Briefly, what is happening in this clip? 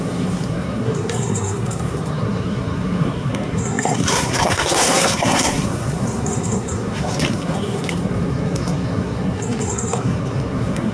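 River water running steadily.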